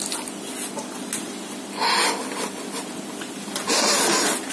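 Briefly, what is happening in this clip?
Pit bull puppy in a plastic cone collar sniffing and huffing.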